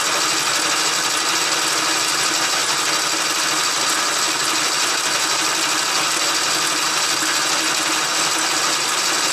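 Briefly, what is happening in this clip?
An old electric motor driving a Bobcat M611 skid-steer's transmission through a belt and pulley, the machinery running steadily.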